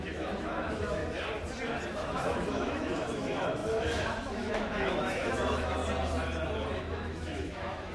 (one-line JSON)
{"title": "Cafe Kirsche, Böckhstraße, Berlin - cafe ambience", "date": "2018-02-10 15:35:00", "description": "Saturday afternoon, Cafe Kirsche, former pharmacy, corner Kottbusser Damm / Boeckhstr., one of the many new stylish cafes in this neighbourhood, crowded cafe ambience\n(Sony PCM D50, Primo Em172 mics)", "latitude": "52.49", "longitude": "13.42", "altitude": "37", "timezone": "Europe/Berlin"}